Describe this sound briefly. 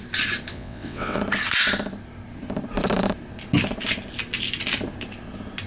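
Metal parts of a SIG 716 rifle clicking and clacking as it is put back together by hand: scattered sharp clicks and knocks.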